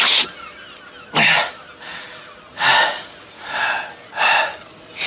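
A man's ragged gasping breaths, six of them about a second apart, as he lies hurt and winded after a beating.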